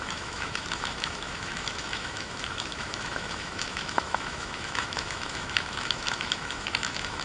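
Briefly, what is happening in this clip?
Underwater ambience picked up by a camera resting on the seabed: a faint steady hiss full of small scattered clicks and crackles.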